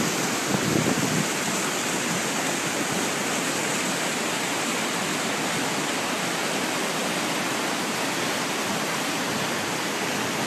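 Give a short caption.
Waterfall and rocky stream rushing steadily: an even, unbroken wash of falling and flowing water.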